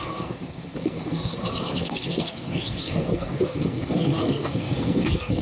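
Small birds chirping, with a quick trill about one and a half seconds in, over low scuffling and rustling close by. A single sharp click sounds about one and a half seconds in.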